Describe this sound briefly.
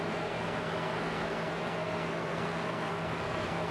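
Eagle Industries Max 20 industrial ventilation fan running at full speed, very loud: a steady rush of air over a constant motor hum.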